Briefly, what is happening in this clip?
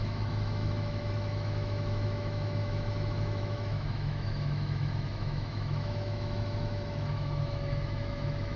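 John Deere tractor engine running steadily while pulling a mounted Kverneland CL Geospread fertiliser spreader across the field, with a thin steady whine on top.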